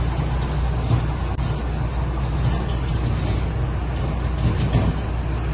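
Flatbed tow truck's diesel engine running steadily under hydraulic load while a motorhome is winched up its tilted bed, a low even hum with a few light clicks.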